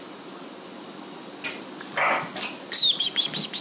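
Puppies play-fighting. About halfway through one gives a sharp yap, then in the last second a high, thin squeal with several quick drops in pitch.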